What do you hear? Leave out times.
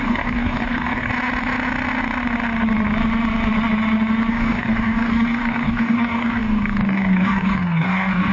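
Racing kart engine running at high revs, heard close up from the kart itself. Its pitch falls and rises again several times as the kart slows into corners and accelerates out.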